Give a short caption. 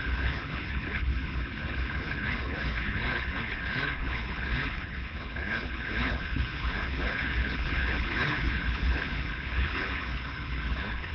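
Honda CR250R two-stroke dirt bike engine under way, its pitch rising and falling with the throttle, with heavy wind rumble on the microphone.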